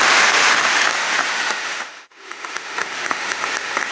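Audience applauding. The dense clapping fades and cuts out briefly about halfway, then comes back as thinner, scattered claps.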